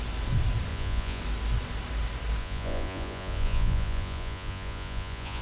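Four faint computer-mouse clicks, about two seconds apart, over a low background hum.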